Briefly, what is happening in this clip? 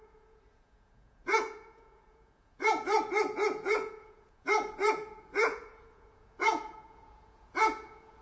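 A dog barking over and over, in quick runs of up to five or six sharp barks.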